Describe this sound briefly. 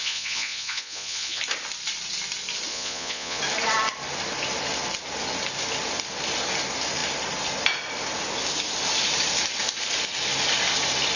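Food frying in hot oil in a stainless steel frying pan on a gas hob: a steady sizzle, with scattered sharp clicks of a utensil against the pan.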